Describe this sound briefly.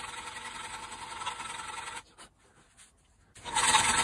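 Cast iron of a small vice body being worked with a steady abrasive scraping.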